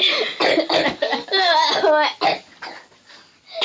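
Girls laughing in short, breathy bursts after a spoken "never mind", dying away near the end.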